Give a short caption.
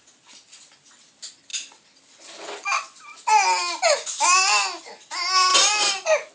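A seven-week-old baby cooing.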